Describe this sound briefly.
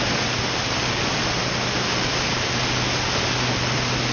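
XtremeAir XA42's six-cylinder Lycoming 580 engine and propeller droning steadily in flight, under heavy wind rush on the wing-mounted microphone.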